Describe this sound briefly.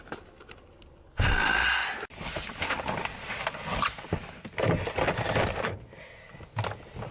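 A person clambering over a car's cloth seats: clothing and shoes rubbing and scuffing on the upholstery, with bumps and knocks.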